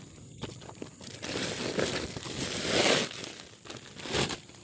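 Close rustling and crumpling handling noise, building to its loudest about three seconds in, with a second short rustle near the end.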